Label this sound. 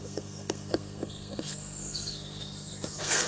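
sticker scratching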